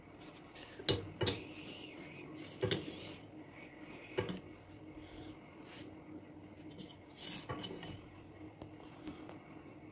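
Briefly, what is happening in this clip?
Steel knife clinking and knocking against a stone countertop as it is picked up, turned over and set down.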